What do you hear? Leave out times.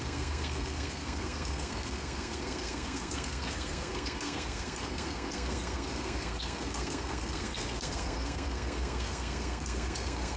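Steady light rain falling on a grass lawn, a soft hiss with scattered drops ticking, over a low steady rumble.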